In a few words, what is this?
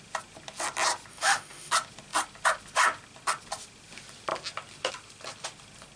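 cloth wiping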